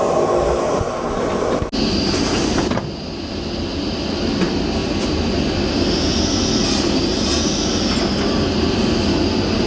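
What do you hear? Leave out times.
Industrial saw machine and its roller conveyor running, a loud steady mechanical din.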